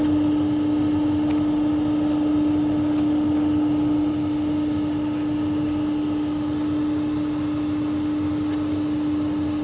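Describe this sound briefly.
Steady hum of fans or cooling equipment on a laser engraving machine.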